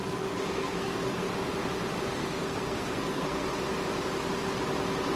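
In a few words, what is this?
printing press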